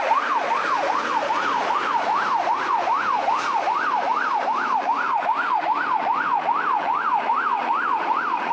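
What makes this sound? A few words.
siren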